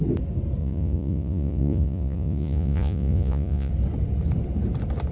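Passenger train cabin: a steady low rumble from the train running along the track, with a few faint light clicks over it.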